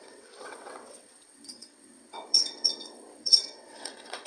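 Allspice berries dropped into empty glass jars, clinking sharply on the glass. There is one clink at the start, then several more in quick succession from about two and a half seconds in.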